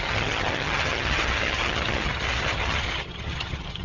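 Clear plastic packaging of many braiding-hair packs crinkling and rustling as they are handled and gathered into the arms. The rustling stops about three seconds in.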